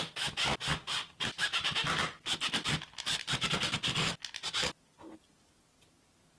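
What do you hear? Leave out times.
A long screwdriver turning the screws of a Hitachi DH 15DV cordless rotary hammer drill's plastic housing.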